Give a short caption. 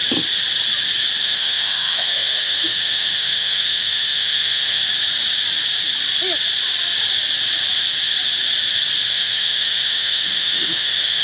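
Steady, high-pitched drone of an insect chorus, unbroken and even throughout, with a few faint short calls underneath.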